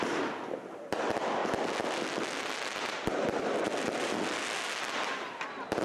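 A 'Fields of Fire' 100-shot compound cake firing. Three loud shots burst about two to three seconds apart, each followed by roughly two seconds of dense crackling that fades out.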